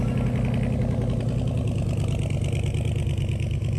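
A car engine running at low speed close by, with a steady, loud exhaust note made of fast even firing pulses.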